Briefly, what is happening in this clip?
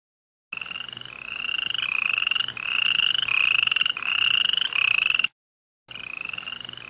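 Frog call.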